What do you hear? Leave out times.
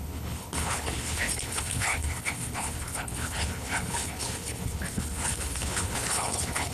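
Small dog playing tug-of-war with a plush toy held by a person's hand, with scuffling and crinkling of torn wrapping paper.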